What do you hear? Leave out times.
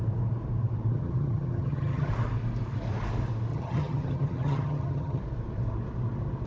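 Car cabin noise while cruising at about 30 mph: a steady low road and engine rumble.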